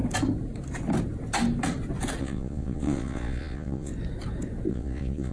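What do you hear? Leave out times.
Light knocks and soft thumps from kittens tussling in a small plastic toy wrestling ring, bumping its posts and string ropes, over steady low background noise.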